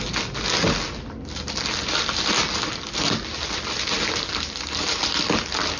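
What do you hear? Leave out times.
Clear plastic packaging crinkling and rustling as a packet of folded suit fabric is lifted and opened, with several sharper crackles.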